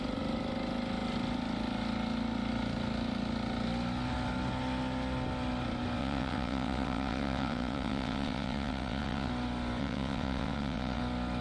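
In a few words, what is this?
outboard motor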